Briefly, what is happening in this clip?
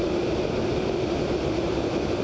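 Siemens-Halske Sh 14A seven-cylinder radial engine of a VL Viima II biplane droning steadily in flight, mixed with heavy wind rush over the wingtip microphone.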